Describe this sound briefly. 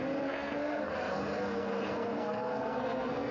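A pack of dwarf race cars, small coupes powered by motorcycle engines, racing on a dirt oval: several engines at once, revving up and down, their pitch continually rising and falling as the cars run through the corners and straights and pass by.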